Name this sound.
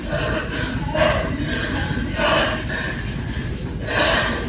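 breathing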